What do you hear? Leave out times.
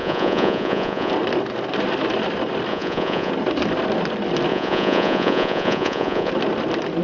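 Heavy rain falling, a steady hiss dotted with the patter of many drops, heard from behind a window.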